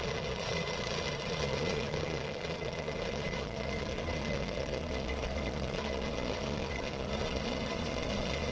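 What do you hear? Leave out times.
Onboard sound of a kart's Briggs & Stratton LO206 single-cylinder four-stroke engine running as the kart is pushed off and drives out onto the track.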